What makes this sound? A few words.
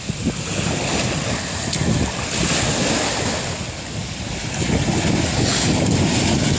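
waves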